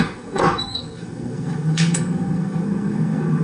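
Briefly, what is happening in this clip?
Plastic-and-metal knocks and clatter of an Instant Vortex Plus air fryer's basket drawer being handled.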